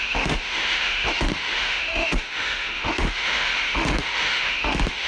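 Fireworks display: ground fountains hissing steadily, with a sharp bang about once a second from bursting shells.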